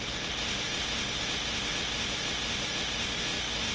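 Steady, even background hiss with a low hum underneath, with no distinct events: room tone.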